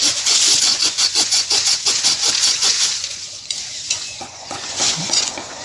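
Small curved hand pruning saw cutting through the trunk of a young plum tree in rapid rasping back-and-forth strokes. The strokes weaken in the middle and pick up again near the end.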